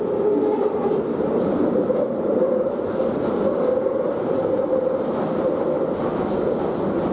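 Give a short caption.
London Underground Northern line train, 1995 stock, running through a tube tunnel, heard from inside the carriage: a steady, loud rumble of wheels on rail with a held humming tone.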